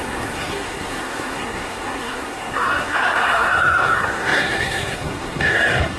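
Rooster crowing once, a drawn-out crow that starts about two and a half seconds in and lasts two to three seconds.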